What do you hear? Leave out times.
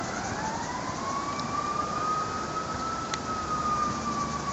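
A siren wailing.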